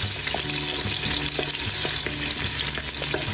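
Garlic and red onion sizzling steadily in hot oil in a stainless steel pot, sautéing toward light brown, with a wooden spoon stirring and now and then clicking against the pot.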